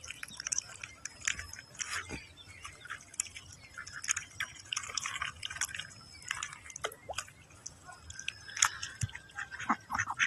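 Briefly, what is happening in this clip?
Domestic ducks dabbling at the muddy edge of a pond, their bills working through shallow water and mud in faint, irregular wet clicking and smacking sounds, louder in a few short patches.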